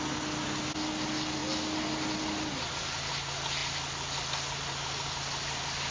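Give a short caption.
Fire brush truck's engine running steadily to supply its hose lines, a steady low hum.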